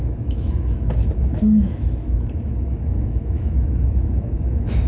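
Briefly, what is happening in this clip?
Small beads being handled.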